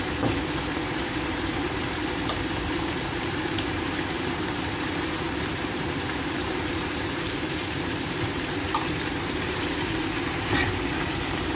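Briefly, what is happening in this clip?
Spiced sauce simmering and bubbling in a frying pan, a steady low hiss and bubble.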